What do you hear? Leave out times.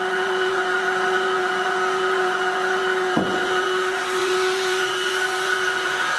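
Electric heat gun running steadily, its fan giving a constant whirring hum with a hiss of blown air as it heats the plastic part to soften it. A few light taps from handling the part come in now and then.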